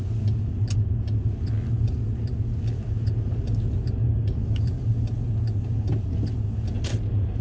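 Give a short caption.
Steady low rumble of a car driving at slow town speed, engine and tyre noise heard from inside the car.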